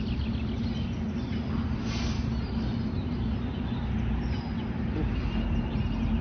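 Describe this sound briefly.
Outdoor ambience: a steady low background rumble with faint bird chirps scattered throughout.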